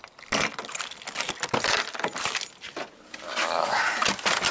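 Clicking, rattling and knocking of small objects being handled and rummaged through, with a louder knock about two seconds in and a short rustle past the middle.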